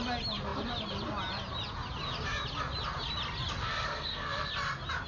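Live chickens at a poultry seller calling and clucking, many short high calls repeating a few times a second.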